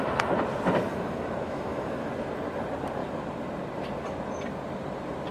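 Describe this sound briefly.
Norfolk Southern double-stack intermodal train rolling away on the rails, its rumble slowly fading.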